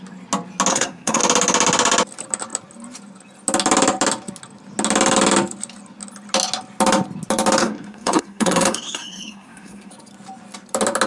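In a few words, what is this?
wood chisel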